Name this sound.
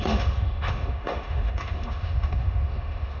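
tennis ball hit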